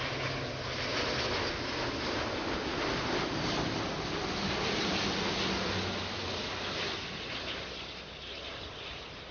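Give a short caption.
Airbus A350-900's twin Rolls-Royce Trent XWB turbofans at approach power as the airliner flies low on final with gear down.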